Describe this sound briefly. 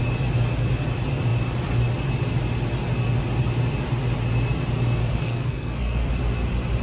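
Steady airliner ground noise at the gate: a continuous drone with a high, even whine on top.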